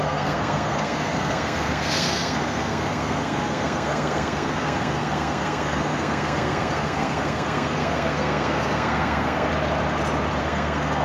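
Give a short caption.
Diesel shunting locomotives running with a steady low engine drone.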